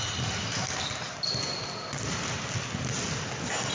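Indoor basketball play on a sports-hall court: sneakers squeaking, with a few thuds of the ball and feet on the floor, and faint voices.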